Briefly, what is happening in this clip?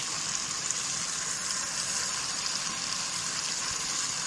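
Pot of alugbati (Malabar spinach) cooking in water and sautéed aromatics on a gas stove, giving a steady sizzling, simmering hiss.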